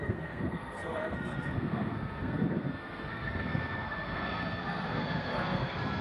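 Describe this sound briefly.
Boeing 747-400 on landing approach, its turbofan engines giving a steady high whine over a rushing jet noise.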